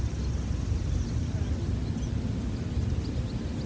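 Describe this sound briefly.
Outdoor ambience.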